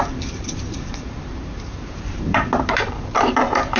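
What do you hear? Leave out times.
Diamond painting pens clicking and tapping as they are handled and laid down on a wooden table.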